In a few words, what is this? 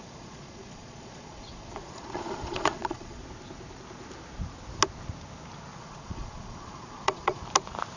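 footsteps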